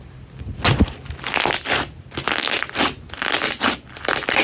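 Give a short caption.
Sticky glossy slime being kneaded, stretched apart and pressed flat by hand, making wet clicking and popping sounds in irregular bursts, with a couple of quiet pauses.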